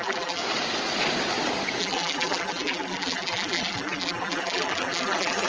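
Surf washing against the rocks of a jetty: a steady rush of small waves.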